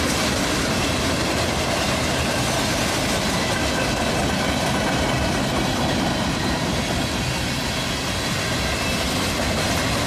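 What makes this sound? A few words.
freight train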